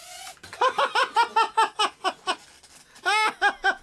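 Whine of tiny nano quadcopter motors cutting off about half a second in, then a man laughing hard in rapid bursts.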